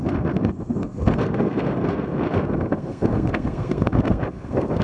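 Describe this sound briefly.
Wind buffeting the microphone, a low, noisy rush that rises and falls in gusts.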